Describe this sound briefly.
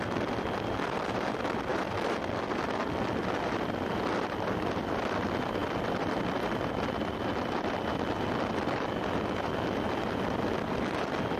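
Steady wind rushing over an action camera's microphone on a motorcycle cruising at about 45 to 47 mph, with the motorcycle's engine droning underneath.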